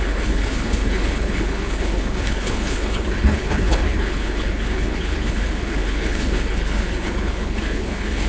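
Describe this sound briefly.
Car engine idling, a steady low rumble heard from inside the cabin.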